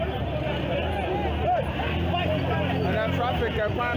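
Crowd of many people talking over one another, with a motor vehicle's engine running under the voices in the second half.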